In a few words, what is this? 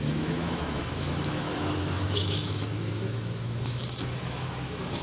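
metal clinks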